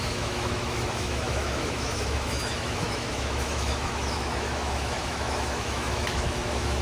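Steady outdoor background noise with a heavy low rumble and a faint steady hum, broken by a couple of light clicks.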